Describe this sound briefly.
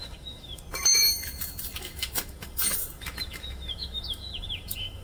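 Metal clanking from a trailer coupler lock being worked off a boat trailer's hitch coupler.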